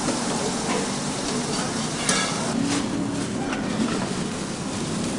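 Sliced onions and oil sizzling steadily on a hot flat-top griddle, with one brief sharp sound about two seconds in.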